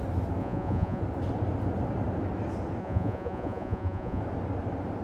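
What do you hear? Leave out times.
CTA Blue Line subway train approaching through the tunnel: a steady low rumble.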